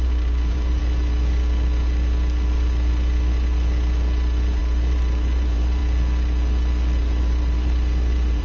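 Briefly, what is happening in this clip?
Steady low electrical mains hum with faint hiss, unchanging throughout, with a few thin steady tones above it.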